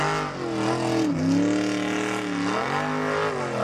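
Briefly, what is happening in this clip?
Formula Offroad buggy's engine revving hard under load on a steep dirt hill climb, its pitch swinging up and down over and over.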